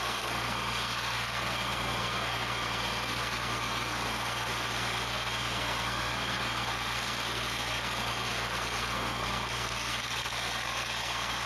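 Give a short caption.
Fire apparatus diesel engines running steadily at the fireground, a constant low drone with a few steady tones above it while the pumps supply the hose lines and ladder stream.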